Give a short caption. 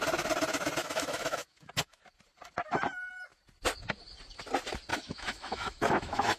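Rooster crowing, mixed with the rasp of a hand saw cutting through a wooden plank.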